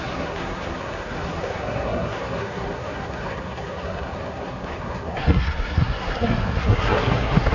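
Wind and small waves washing against a rocky shore, a steady hiss. About five seconds in it changes to louder, uneven gusts of wind buffeting the microphone.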